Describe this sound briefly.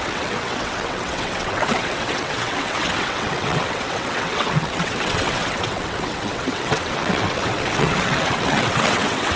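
Choppy lagoon water lapping and splashing in a steady wash, with small splashes coming and going at irregular moments.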